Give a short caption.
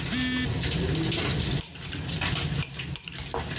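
Metal spoon clinking and scraping against a ceramic bowl as raw chicken is seasoned and mixed, over a steady hiss and low hum of kitchen background noise.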